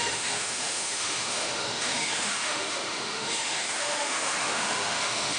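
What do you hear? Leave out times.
A power tool running continuously, its pitch rising and falling over and over as it works.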